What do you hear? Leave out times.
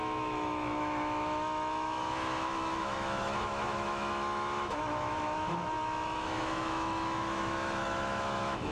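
Lamborghini Huracán Super Trofeo's 5.2-litre V10 race engine heard from inside the cockpit at racing speed.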